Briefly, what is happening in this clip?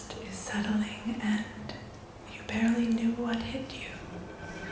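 A woman whispering softly and unintelligibly into a close microphone, with breathy hisses, mouth sounds and a few soft-voiced syllables, as the vocal part of a contemporary piece.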